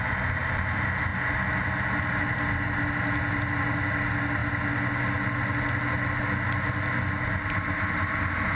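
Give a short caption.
Honda Gold Wing GL1800's flat-six engine running at a steady cruise with constant wind and road noise.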